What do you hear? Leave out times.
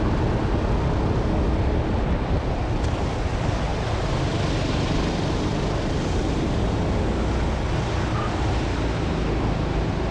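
Go-kart engine running at racing speed, its drone mixed with heavy wind buffeting on the onboard microphone.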